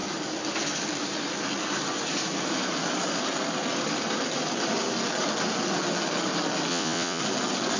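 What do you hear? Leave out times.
Road traffic: a vehicle passes along the road.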